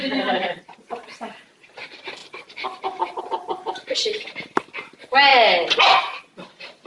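A dog barks in a short loud burst a little past halfway, with low voices around it.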